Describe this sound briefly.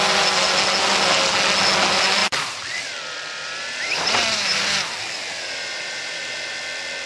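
XK X380 quadcopter's electric motors and propellers running in flight, a loud steady whir with a whine riding on it, heard from the onboard camera.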